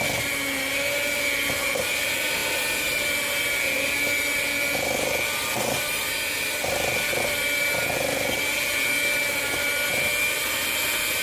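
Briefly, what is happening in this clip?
Small electric hand mixer spinning up and running steadily with a high whine, its beaters whipping butter in a stainless steel bowl. A few knocks come as the beaters hit the bowl.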